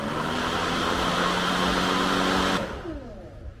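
EGO LM2100 cordless mower's brushless motor and blade running at full speed with a steady airy whir. About three seconds in it is switched off and spins down, falling in pitch. It runs without cutting out, now that the replaced control board has cured its fault of starting and then flashing as if the battery were dead.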